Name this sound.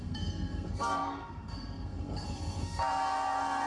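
locomotive horn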